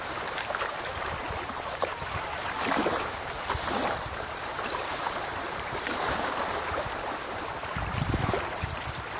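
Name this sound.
waves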